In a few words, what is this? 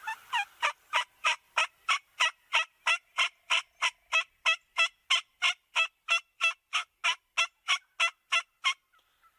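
bird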